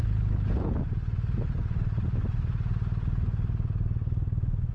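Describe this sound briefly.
BMW R 1250 RT's boxer-twin engine running at low speed, heard close up from the bike, with a few light knocks.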